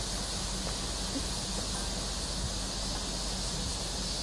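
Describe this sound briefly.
Insects buzzing steadily in a high, even drone over a low steady hum.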